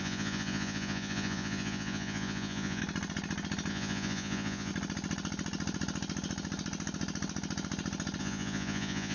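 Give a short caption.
Irrigation tubewell pump engine running steadily with a rapid, even thudding, over water gushing from the outlet pipe into a concrete basin and channel.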